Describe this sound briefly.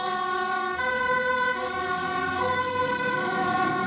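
DAF LF fire engine's diesel engine pulling away.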